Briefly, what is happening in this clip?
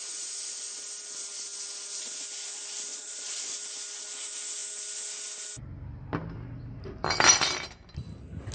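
Hand-held rotary tool with a sanding pad sanding the bare die-cast metal body of a model car.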